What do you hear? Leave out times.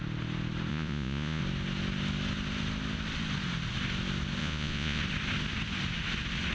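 Sport motorcycle riding at road speed, with heavy wind rush on the camera's microphone over the engine.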